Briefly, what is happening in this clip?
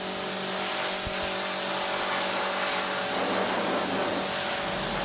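Pressure washer running: a steady motor hum under the hiss of the water jet blasting caked mud off a car's body panels.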